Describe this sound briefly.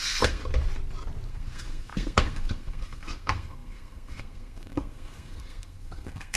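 Scattered light clicks, taps and rubbing as a quick-release bar clamp is handled and set in place over the valve springs of an aluminium cylinder head.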